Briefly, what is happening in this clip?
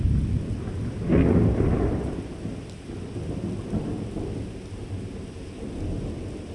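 Thunder rolling overhead.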